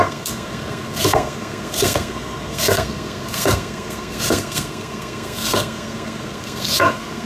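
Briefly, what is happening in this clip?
A cleaver chopping red onion on a wooden cutting board: separate sharp knocks of the blade striking the board at an irregular pace.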